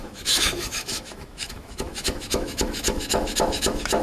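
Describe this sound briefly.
Sharp woodworking chisel scraping old, hardened gasket remnants off the cast iron water-pump mounting face of a Ferguson TO-20 engine block, in rapid short strokes.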